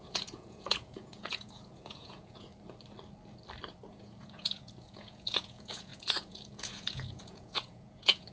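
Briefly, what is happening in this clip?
Close-miked eating: biting and chewing slow-cooked meat off a rib bone.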